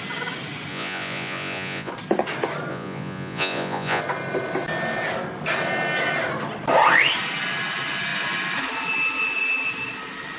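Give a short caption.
Large band sawmill cutting through a big log.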